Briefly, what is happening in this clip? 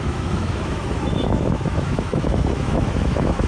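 Wind buffeting the microphone over motorcycle engine and road noise from a moving motorcycle.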